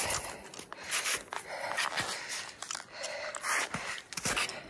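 A hiker's footsteps on a trail: an irregular run of steps.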